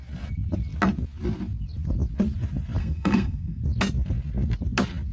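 A thin knife blade pierces and cuts a clear plastic bottle, giving sharp crackles and snaps of the plastic, four of them loud, over a steady low rumble.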